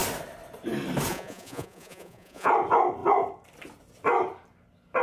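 Pet dogs barking in the house: a quick run of about three barks near the middle, then single barks, after a brief noisy rustle at the start.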